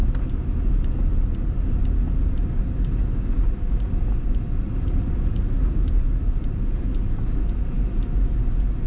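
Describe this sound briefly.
Mitsubishi Pajero turbo-diesel SUV driving slowly along a dirt track: a steady low rumble of engine and tyres, with occasional faint ticks.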